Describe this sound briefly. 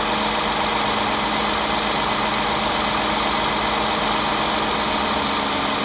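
Toyota Aurion 3.5-litre V6 engine (2GR-FE) idling steadily.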